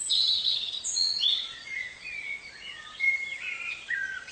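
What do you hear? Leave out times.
Wild birds chirping and singing.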